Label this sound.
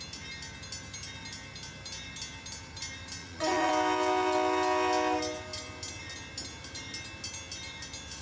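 train horn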